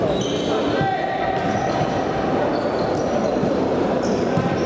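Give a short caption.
Futsal play in a reverberant sports hall: players shouting and calling over one another, shoes squeaking briefly on the court floor several times, and the ball being kicked.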